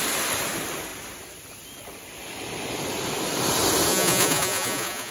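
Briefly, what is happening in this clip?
Small waves of a calm Mediterranean Sea washing onto the shore.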